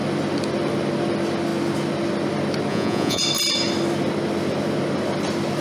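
A metal fork set down against a plate, one clink with a short ring about three and a half seconds in, over a steady low hum.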